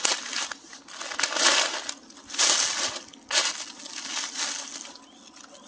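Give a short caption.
Footsteps crunching through dry fallen leaves, in several stretches of walking with pauses between.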